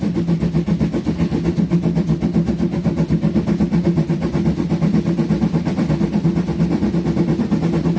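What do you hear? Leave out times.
Narrow-gauge steam locomotive 99 1781-6, a DR class 99.77–79 tank engine, running along the line, its exhaust beating in a fast, even rhythm, heard close up from the front of the engine.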